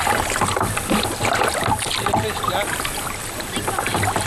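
Paddles dipping into calm lake water: irregular small splashes and drips, with water lapping against the boat's hull.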